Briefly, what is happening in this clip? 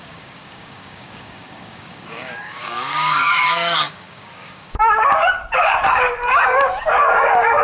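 A series of animal calls.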